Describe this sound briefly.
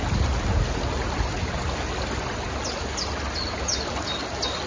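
Water running and trickling steadily, like a small stream or outflow at a lake.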